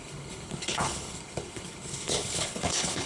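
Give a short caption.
Kitten's paws and claws tapping, scrabbling and skidding on a wooden parquet floor as it pounces and chases.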